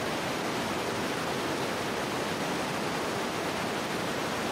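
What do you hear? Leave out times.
Steady, even hiss of background noise, with no taps, clicks or other distinct sounds.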